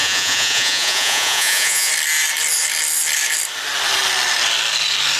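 Ryobi 4-1/2-inch angle grinder running and grinding the edges of a steel shock tab mount, a steady harsh grinding noise that dips briefly just before four seconds in.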